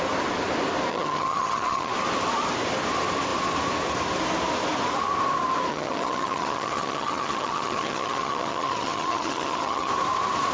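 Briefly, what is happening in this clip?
Steady rushing storm noise with a wavering, whistling tone running through it, like wind and rain.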